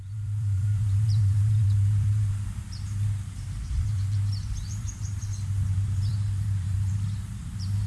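After a moment of dead silence, a steady low rumble sets in and carries on, with brief high bird chirps scattered over it.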